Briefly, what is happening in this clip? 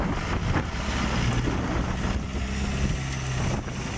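Off-road 4x4 engine revving up and down as it works over the trial course.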